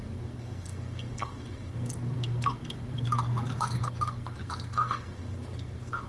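Rum poured in a thin stream from a small glass into a champagne flute: a run of irregular splashing plinks and drips, busiest in the middle.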